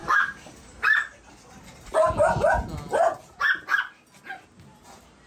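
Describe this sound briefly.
Small dogs barking eagerly at a piece of chicken liver held out to them: a string of short, high yipping barks.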